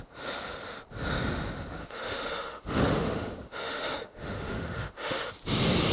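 A person walking through dry grass and brush while breathing hard, with rustling steps and long, noisy breaths in swells about once a second.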